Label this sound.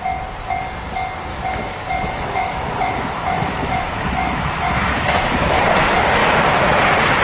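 train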